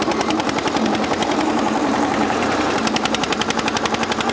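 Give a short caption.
Tractor diesel engines of an Eicher 242 and a Mahindra 275 DI running flat out under load as they pull against each other on a chain.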